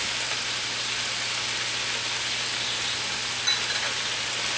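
Potato, eggplant and tomato pieces sizzling in a stainless steel pan, a steady hiss, with one light click a little past halfway through.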